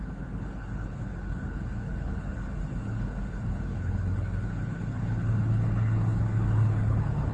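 Low rumbling background noise with no speech, growing louder from about halfway through.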